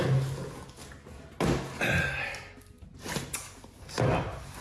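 Thuds of a cardboard box being grabbed, handled and set down on a wooden table: a sharp knock about one and a half seconds in and the loudest thud a little after four seconds.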